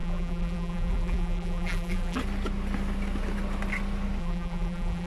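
Steady low hum of a running car, heard from inside the cabin. A few soft clicks and taps come around the middle as a cardboard box is handled.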